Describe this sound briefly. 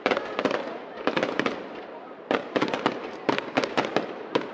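Aerial fireworks display: shells bursting in rapid, overlapping succession, a dense, unbroken string of bangs and crackles, with two brief lulls.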